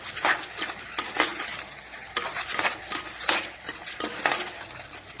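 A ladle scraping and knocking against an aluminium pressure-cooker pan while mixed vegetables are stirred, about one stroke a second, over a steady sizzle of frying.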